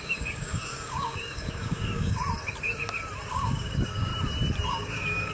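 A bird calls a short chirped phrase over and over, every second or so, with higher chirps mixed in. Under it runs a low, uneven rustling of handling noise as the plant's stems and leaves are pushed about.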